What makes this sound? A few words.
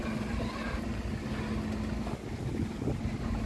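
truck engine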